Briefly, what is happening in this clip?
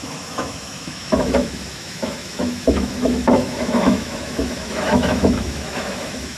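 Steady high chirring of insects.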